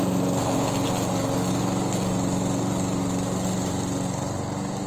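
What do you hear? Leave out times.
Amber Line-B 4-in-1 petrol lawn mower running steadily while cutting grass.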